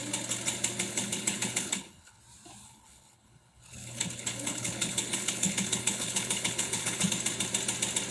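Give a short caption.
A 1957 Atlas straight-stitch sewing machine running fast, stitching in several runs with short pauses between them.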